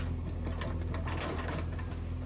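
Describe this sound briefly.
JCB 3DX backhoe loader's diesel engine running steadily as it works.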